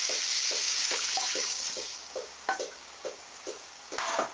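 Bouillon water poured into a hot frying pan of sautéed onions and celery, hissing and sizzling for about two seconds before dying down. A spatula stirs the pan with a regular scrape, two or three strokes a second, and there is a sharp knock near the end.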